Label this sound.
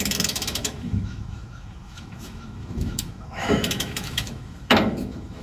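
ratchet wrench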